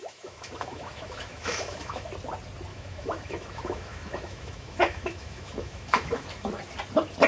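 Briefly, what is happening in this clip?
Koi feeding at the pond surface, gulping pellets.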